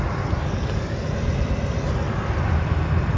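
Wind buffeting a handheld phone's microphone outdoors: a steady, rough low rumble with a hiss above it.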